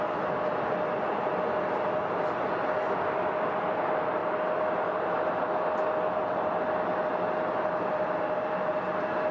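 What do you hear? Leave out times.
Boeing 737-800 airliner's CFM56-7B jet engines running loud on the runway for takeoff, a steady roar with a constant tone.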